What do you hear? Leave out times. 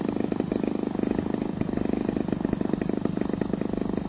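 Large gasoline engine of an RC MiG-3 model plane running on the ground.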